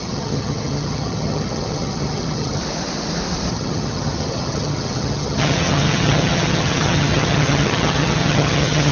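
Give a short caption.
Waterfall and its cascades: water rushing and splashing over rock, a steady loud rush.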